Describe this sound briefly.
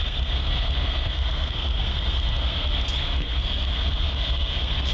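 Steady low rumble of a stopped diesel locomotive idling, with a steady high-pitched drone above it.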